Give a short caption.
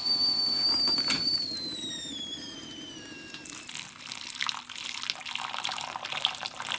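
Water poured by hand into a paper coffee filter on a thermos carafe.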